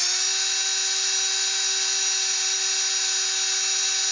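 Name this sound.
electric drill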